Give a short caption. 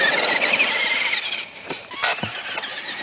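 Brushed electric motor and geared drivetrain of a Traxxas Rustler 4x4 RC truck whining, rising and falling in pitch as the throttle is opened and closed while it drives over dirt and grass.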